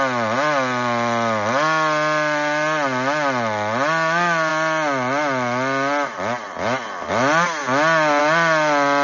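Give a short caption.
Old McCulloch chainsaw cutting through a big log, its engine pitch rising and falling as it works in the cut.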